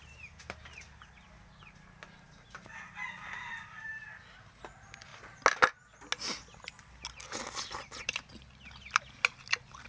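A rooster crows once, about two and a half seconds in, lasting about a second and a half. A couple of sharp knocks come about five and a half seconds in, followed by scattered quick clicks toward the end.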